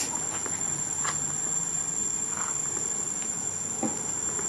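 Steady high-pitched drone of insects in the surrounding forest, with a few faint brief clicks and taps.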